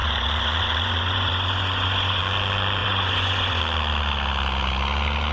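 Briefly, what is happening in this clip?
Pulling tractor's engine running hard under load, its pitch sagging and recovering several times.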